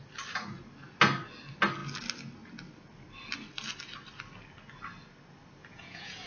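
Hands sewing hair wefts onto a wig cap on a mannequin head with needle and thread: soft rustling and scattered light clicks, with one sharper tap about a second in.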